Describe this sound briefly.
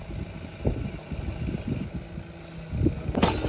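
Backhoe loader's diesel engine running as the arm and bucket work.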